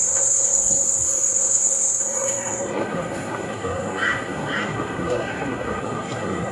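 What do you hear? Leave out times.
Pied butcherbirds singing short, clear, fluting whistled notes.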